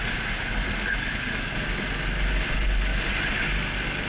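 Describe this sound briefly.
Go-kart engine heard onboard, its note rising and falling as the throttle opens and lifts, with wind rumbling on the microphone.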